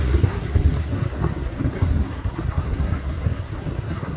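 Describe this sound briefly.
A vehicle driving along a forest track: a steady low engine and road rumble, with wind buffeting the microphone.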